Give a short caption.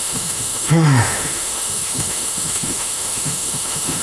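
Tap water running steadily into a sink, a constant hiss.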